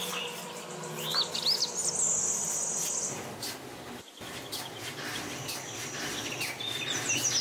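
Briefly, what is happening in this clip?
Birds chirping and singing.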